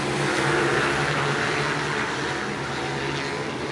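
Several stock pit bikes' small single-cylinder four-stroke engines running together around the track in a steady mix of engine notes.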